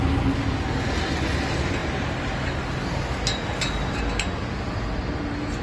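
A low steady rumble slowly fading, with three or four light clicks about halfway through.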